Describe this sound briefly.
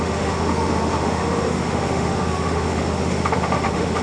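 Miniature park train running, heard from on board: a steady low drone with scattered sharp clicks and knocks from the wheels on the track.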